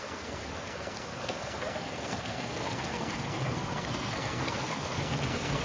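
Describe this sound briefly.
Water rushing steadily from a small waterfall and its stream, an even splashing hiss.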